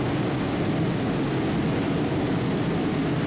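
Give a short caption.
Steam-hauled train running, heard from an open passenger car behind the locomotive: a loud, steady, unbroken running noise of the train on the rails.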